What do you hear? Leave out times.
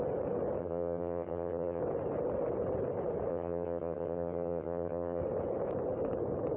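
Heavy rain falling steadily on leaves and foliage: a dense, even hiss with scattered sharper drop hits.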